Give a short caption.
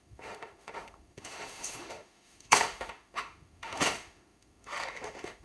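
Hands handling and refitting the parts of an opened PS4 console: scattered clicks and knocks of plastic and metal pieces, with a few longer rustling scrapes.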